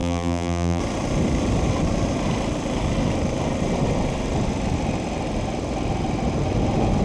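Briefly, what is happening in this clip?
1974 Honda PC50 moped's 49cc four-stroke single-cylinder engine running on the move.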